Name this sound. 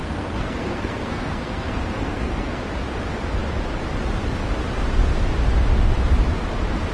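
wind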